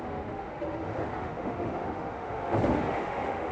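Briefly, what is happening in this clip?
Electric commuter train running at speed, heard from inside the front car: a steady rumble of wheels on rail.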